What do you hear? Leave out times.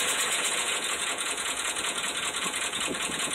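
Dodge Ram 5.7 Hemi V8 running, with a fast, steady knocking throughout: the sign of worn connecting rod and crankshaft bearings.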